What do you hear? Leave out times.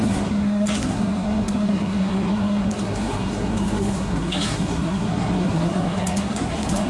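Interior running noise of a 2012 Mercedes-Benz Citaro Facelift G articulated bus with Voith automatic gearbox, heard from a passenger seat: a steady engine hum and road rumble while driving, with scattered light rattles and clicks.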